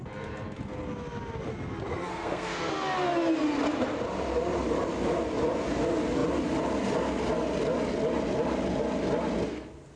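Williams-Renault Formula 1 car's V10 engine at high revs. Its pitch falls over the first few seconds as the car passes and pulls away, then it runs loud and steady until it cuts off suddenly near the end.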